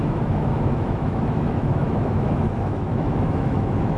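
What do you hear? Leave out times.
Steady road and engine noise inside a moving car's cabin, with a few faint brief sounds over it.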